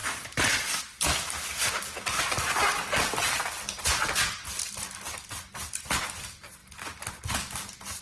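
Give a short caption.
Hands rubbing and patting dry seasoning into raw beef.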